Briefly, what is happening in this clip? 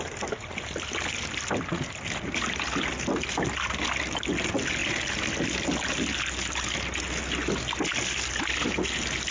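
Water poured from a plastic gallon jug, splashing and trickling over a .50 caliber rifle and the plastic table beneath it, with many small splashes throughout.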